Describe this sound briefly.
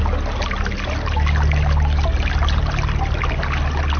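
Swimming pool water trickling and splashing lightly, a constant patter of small splashes, with a low steady hum beneath.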